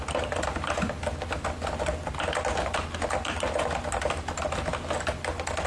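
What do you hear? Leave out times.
Typing on a Realforce 10th Anniversary low-noise keyboard with Topre electrostatic-capacitive switches.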